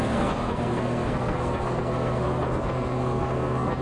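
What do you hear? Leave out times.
A fishing boat's motor running steadily at speed, with a constant droning engine note and the rush of the hull through the water.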